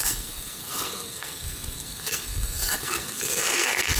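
Handling noise as a mirror-finish bumper frame is pressed onto a Lenovo Vibe Shot smartphone by hand: a few faint clicks, then a louder scrape and a thump near the end as the frame goes on.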